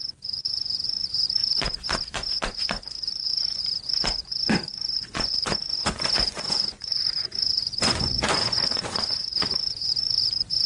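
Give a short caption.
Steady high-pitched insect trilling, with scattered sharp clicks and knocks throughout.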